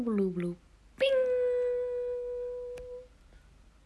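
A voice-like sound sliding down in pitch, then, about a second in, a single pitched note struck suddenly that rings and fades away over about two seconds.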